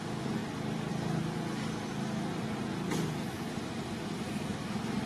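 A steady low hum, with a single click about three seconds in, and a baby long-tailed macaque's high squeaks right at the end.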